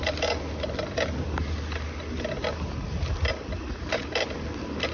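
Bicycle being ridden along a road: the bike's parts give irregular sharp mechanical clicks and rattles, about one or two a second, over a steady low rumble.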